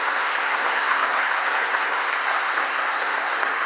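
Large congregation applauding, a steady wash of clapping that holds at an even level throughout.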